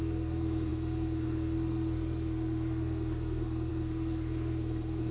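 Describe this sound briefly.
Cold start of a Mk6 VW GTI's turbocharged 2.0-litre four-cylinder through an XForce catback exhaust with the stock downpipe.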